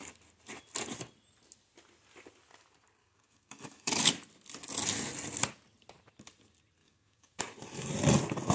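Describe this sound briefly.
Utility knife slitting packing tape along a cardboard box.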